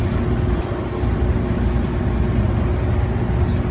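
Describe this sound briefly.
Steady low hum of an airport people-mover tram standing at its station.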